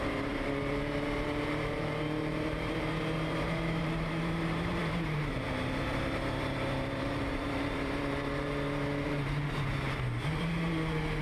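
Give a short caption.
Porsche 924 race car's engine heard from inside the cabin.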